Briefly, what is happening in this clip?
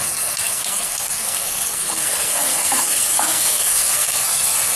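Chili sambal sizzling steadily as it fries in a wok, with a spatula scraping and knocking against the pan now and then as it is stirred.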